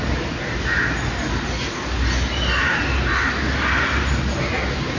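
A crow cawing several times, short harsh calls about a second apart, over a low steady rumble.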